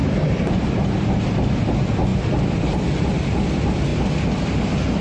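Electric-driven industrial wood chipper running under load, with a steady low hum and a continuous rattle of wood chips spilling onto a slat chain conveyor.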